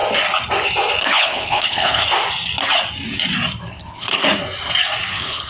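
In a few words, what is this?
stirring spoon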